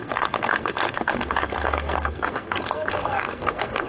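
Scattered applause from a small group of people, many sharp hand claps in quick irregular succession.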